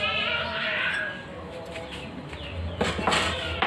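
Voices in the background, then a short scrape about three seconds in as the metal number plate is pulled off the scooter's front plate bracket.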